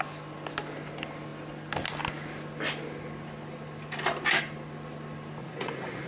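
Scattered mechanical clicks and knocks from the Turner 202 turntable's front control buttons being worked by hand, the loudest about four seconds in, over a faint steady hum.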